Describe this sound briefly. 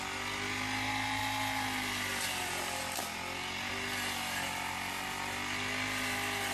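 Backpack brush cutter's small petrol engine running at high speed.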